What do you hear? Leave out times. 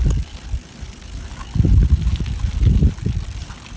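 Small BMX-style bicycle ridden backwards over asphalt: tyres rolling with a steady hiss and scattered light clicks and ticks throughout.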